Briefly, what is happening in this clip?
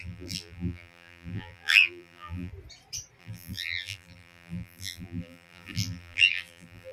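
Parrot chicks, cockatiels among them, calling over and over.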